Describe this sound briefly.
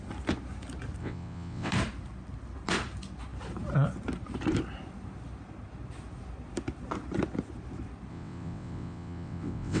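Plastic VHS tape cases being handled and turned over, giving scattered clicks and knocks.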